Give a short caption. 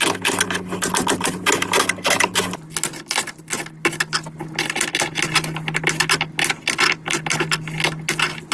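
Kitchen knife chopping onion and tomatoes on a wooden cutting board: quick, uneven knocks of the blade striking the wood.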